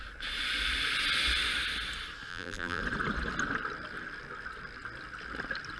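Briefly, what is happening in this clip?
Open-circuit scuba regulator breathing heard underwater: a hissing inhale through the regulator.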